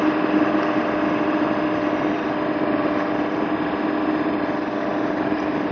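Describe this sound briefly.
Variable-speed mini lathe running at low spindle speed under power feed, taking a 10 thou cut in a metal bar with a high-speed steel tool: a steady machine whine of several held tones from the small DC motor and geartrain.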